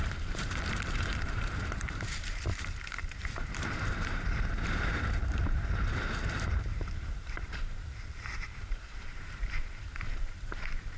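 Storm wind buffeting a GoPro's microphone as a mountain bike rides through snow, a heavy low rumble with scattered clicks and knocks from the bike. A thin steady whistle sits over it and fades about six seconds in.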